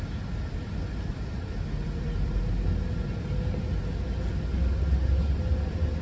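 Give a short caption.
Airbus A380 cabin rumble as the airliner, lined up on the runway, powers up for takeoff. The deep engine and rolling noise grows louder in steps.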